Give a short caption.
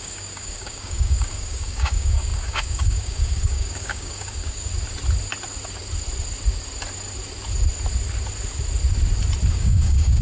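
Scattered light clicks and taps of plastic bottles being cut and handled with a knife. Under them runs a steady high-pitched insect drone, with uneven low rumbles coming and going.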